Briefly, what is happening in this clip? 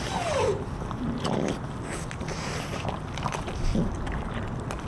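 French bulldog puppies chewing and crunching a whole raw chicken.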